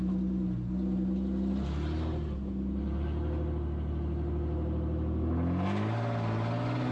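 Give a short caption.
Nissan Xterra race truck's engine heard from inside its open, caged cab, its pitch climbing and dropping over and over as the truck accelerates and eases off.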